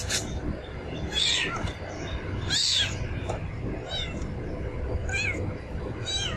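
Tiny kitten meowing: about five short, high-pitched mews roughly a second apart, the loudest about two and a half seconds in.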